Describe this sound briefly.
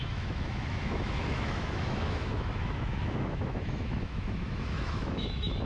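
Mountain bike riding along a dirt single-track trail: steady rumble of wind on the microphone mixed with tyre and trail noise, with two short high squeals.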